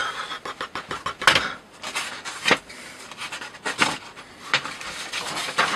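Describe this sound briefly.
Knocks and clunks as a weight plate is handled and set onto a rope-cutting knife test rig.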